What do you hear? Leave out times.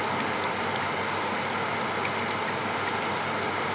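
Steady hum and hiss of kitchen equipment running without change, a constant low hum under an even hiss.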